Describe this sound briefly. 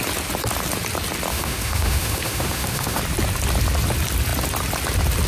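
Heavy rain falling steadily.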